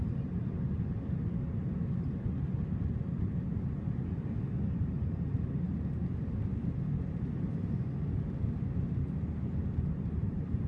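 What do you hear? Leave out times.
Cabin noise inside an Airbus A319 climbing out after takeoff: a steady, loud, deep rumble of jet engines and airflow, with a faint steady hum above it.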